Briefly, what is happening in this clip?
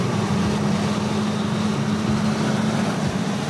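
Hyundai Tiburon with an aftermarket Magnaflow cat-back exhaust cruising at highway speed, heard from inside the cabin: a loud, steady engine and exhaust drone over road and wind noise.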